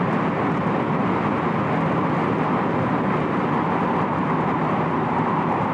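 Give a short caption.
Interior running noise of a JR West 223-5000 series electric multiple unit travelling between stations.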